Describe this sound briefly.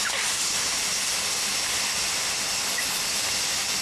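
Hot-air plastic welder giving a steady hiss of hot gas from its tip as TPO welding rod is melted onto the tab, with a few faint ticks.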